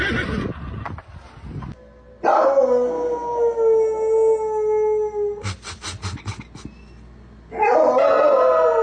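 Dog howling at an upright piano, its front paws on the keys: one long howl of about three seconds that sinks slightly in pitch, a quick run of sharp knocks, then a second loud howl with several pitches at once near the end.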